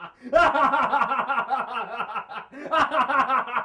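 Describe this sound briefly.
A man laughing maniacally, a drawn-out villain's laugh in three or four long bursts.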